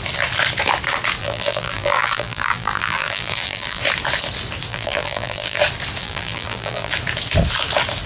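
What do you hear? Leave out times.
Hands squeezing and kneading thick bar-soap lather in a basin of sudsy water: faint, continuous wet squishing and crackling of foam bubbles, with a few sharper pops.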